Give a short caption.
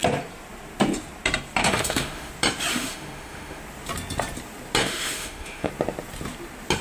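A cleaver chops peeled yellow cassava into chunks on a wooden cutting board, and the chunks clunk into a stainless steel bowl. The sound is a string of faint, irregular knocks and clinks.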